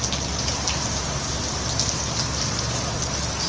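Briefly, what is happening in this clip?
Raindrops pattering onto floodwater: a steady hiss full of small drop ticks.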